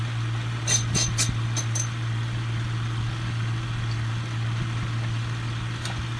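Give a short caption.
Steady low hum from the Jeep Cherokee recovery rig, its 4.0-litre engine running while the winch pulls a heavy wrecker on a single line.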